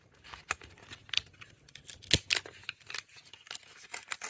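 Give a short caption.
Lip balm packaging being unwrapped by hand: tearing and crinkling of the wrapping mixed with sharp little clicks.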